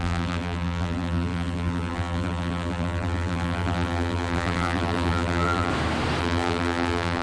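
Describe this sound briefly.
Ocean surf washing onto the beach, a steady rush, with wind buffeting the microphone and a steady low hum underneath.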